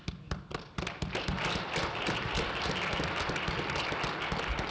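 Audience applauding. Scattered claps at first build into steady applause after about a second.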